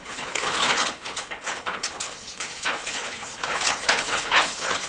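Large paper pages of an oversized picture book being turned, a run of rustling and crinkling with small crackles.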